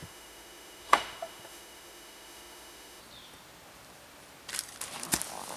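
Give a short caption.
A canvas zippered bag being handled on the ground: fabric rustling and small clattering knocks.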